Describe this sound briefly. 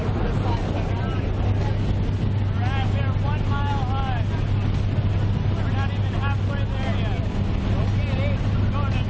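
Steady low drone of a small propeller plane's engine heard inside the cabin in flight, with voices talking over it.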